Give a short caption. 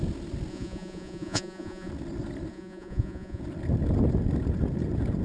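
Wind rushing over the microphone of a camera on a moving bicycle, a low rumble that swells and fades, with three faint ticks.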